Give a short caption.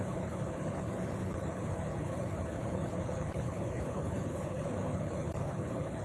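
Kalorik MAXX air fryer oven running: the steady whir of its convection fan with a low hum underneath.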